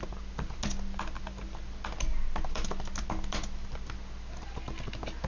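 Computer keyboard being typed on: irregular key clicks, a few per second, over a faint steady low hum.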